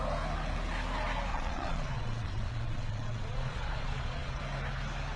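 Audi S6 quattro engine held at high revs under load, wheels spinning in snow. Its pitch sags and climbs back about one and a half seconds in.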